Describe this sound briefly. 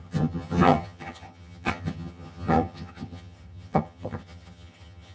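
Kitchen knife sawing through the crust of a homemade whole wheat loaf.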